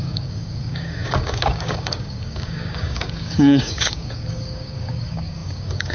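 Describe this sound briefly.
Insects chirring steadily in the background, with a few short knocks as the fruit and a glass bowl are handled on a bamboo tray.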